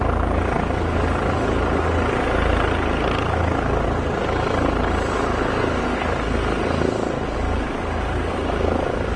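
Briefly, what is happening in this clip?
Several Airbus EC135 and H145 police helicopters hovering low and landing close by. Their rotors make a loud, steady, deep noise with no let-up.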